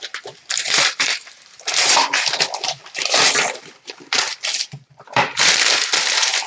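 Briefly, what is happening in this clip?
Clear plastic shrink wrap crinkling and tearing as a sealed box of hockey cards is unwrapped.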